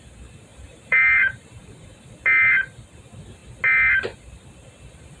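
Midland NOAA weather radio beeping three times, short high-pitched beeps about a second and a half apart, while its warning light is lit.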